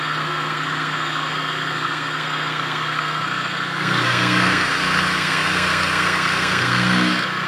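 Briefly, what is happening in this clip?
Milling machine running with a 3/8-inch end mill cutting a notch into the rim of a ductile iron gland nut.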